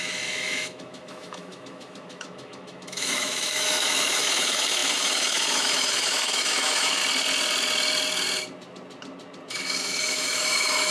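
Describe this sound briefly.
Wood lathe running with a steady motor hum while a turning tool cuts the spinning wooden disc in a series of rasping, scraping passes.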